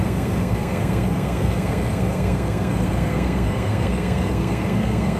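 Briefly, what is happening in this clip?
A handheld rotary power tool running continuously with a steady high whine over a low hum while cleaning carbon from the head and seat face of a ship's main-engine exhaust valve.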